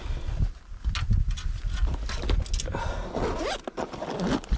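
Irregular rustling, scraping and clicking over a low rumble: close handling noise and movement on rocks.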